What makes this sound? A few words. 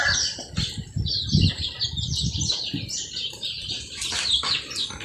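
rooster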